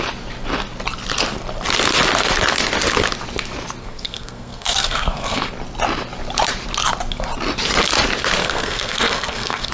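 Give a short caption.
Ruffles ridged potato chips being bitten and chewed. Crisp crunches and crackling chews run on throughout.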